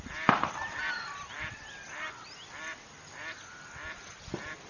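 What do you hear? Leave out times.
Water birds calling from a pond: a scattered string of short calls.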